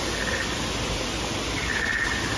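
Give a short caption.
Steady rush of several waterfalls cascading over rockwork, an even wash of falling water.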